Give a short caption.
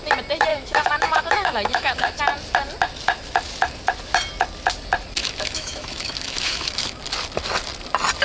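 Cleavers chopping garlic and red chilies on round wooden chopping blocks.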